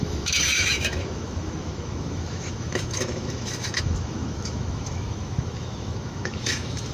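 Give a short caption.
Metal scraping and clinking as a burning metal cup is lifted out of a stainless-steel wood pellet stove with a pair of metal rods.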